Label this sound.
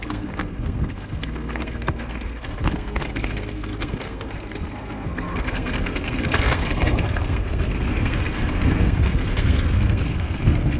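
wind noise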